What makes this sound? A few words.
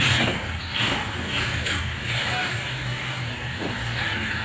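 rooster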